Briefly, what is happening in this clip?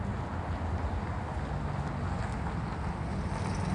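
A car driving past close by over a steady hum of street traffic.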